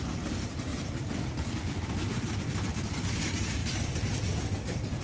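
Steady low rumble of vehicle engines idling along a busy city street, swelling a little in the middle.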